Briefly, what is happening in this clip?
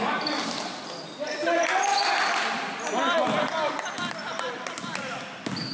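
A basketball bouncing on a sports hall court during a game, with players' voices calling out and echoing in the large hall.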